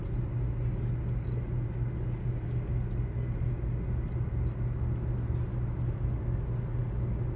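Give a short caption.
A boat's engine running steadily: a constant low drone with a rumble beneath it.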